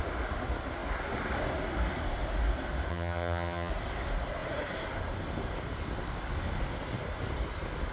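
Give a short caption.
Business jet with twin rear-mounted engines taking off and climbing away, a steady broad rush of jet engine noise with a strong low rumble.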